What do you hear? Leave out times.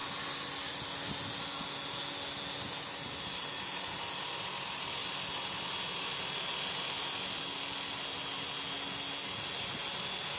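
Spindle motor of a pantograph nameplate engraving machine running steadily with a high whine while the cutter engraves a plate.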